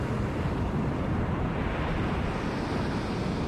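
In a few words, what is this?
ocean waves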